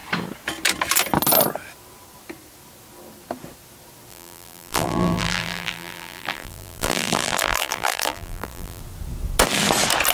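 .308 bolt-action precision rifle firing: three sharp shots a couple of seconds apart. Bursts of shorter cracks and clanks sit between them.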